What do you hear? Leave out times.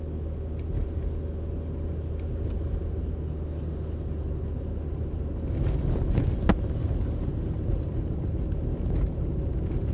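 Car engine and road noise heard from inside the cabin while driving: a steady low hum.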